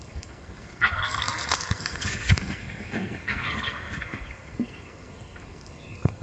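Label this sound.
turkey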